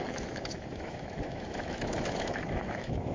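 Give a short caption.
Downhill mountain bike riding over a gravel and dirt trail.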